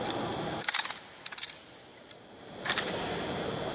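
Drill rifles handled by a rifle squad in unison during the manual of arms: a cluster of sharp clacks about a second in, two more about half a second later, and one more near the end.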